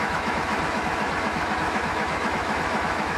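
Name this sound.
car engine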